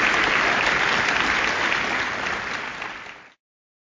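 Audience applauding, fading out and stopping about three and a half seconds in.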